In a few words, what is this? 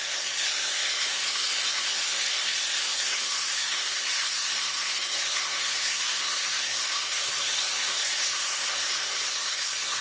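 angle grinder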